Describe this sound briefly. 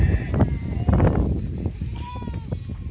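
A large flock of sheep bleating, many calls overlapping.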